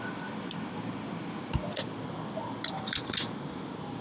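Scattered, faint clicks of a computer mouse and keyboard: single clicks about a second in and near two seconds, then a quick cluster of clicks around three seconds in.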